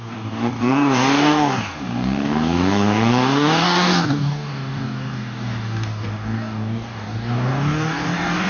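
Skoda Octavia estate's engine driven hard, the revs climbing and dropping again and again with gear changes and lifts: a sharp fall a little after a second in, another about halfway, a steadier stretch, then a climb and a fall near the end.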